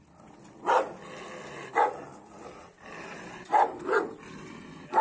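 Kangal shepherd dog barking five times, single loud barks about a second apart, with two close together a little before the end.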